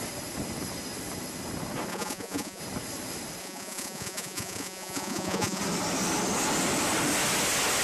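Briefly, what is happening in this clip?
F/A-18 fighter's twin jet engines on the catapult.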